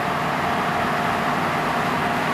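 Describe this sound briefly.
Claas Tucano 320 combine harvester running under load as it cuts rapeseed: a steady machinery drone with a held whine, growing gradually louder as it draws closer.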